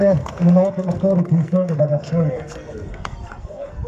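A man speaking in a raised voice in short phrases for about two and a half seconds, then a quieter stretch of background noise.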